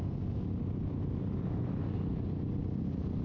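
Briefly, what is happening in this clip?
Dirt bike engine running steadily under way at cruising speed, mixed with the engines of the other dirt bikes and quad ATVs riding alongside.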